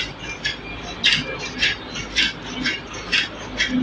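Scissors snipping through doubled cloth, a faint run of short crisp snips about twice a second as the blades cut along a line.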